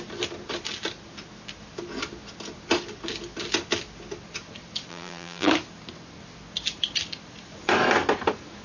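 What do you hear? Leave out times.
Hand screwdriver turning the rear-panel screws into a metal instrument case: irregular light metallic clicks and ticks.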